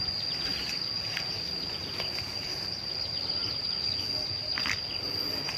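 A steady, high-pitched insect trill, one unbroken tone, over faint outdoor background noise, with a few soft clicks.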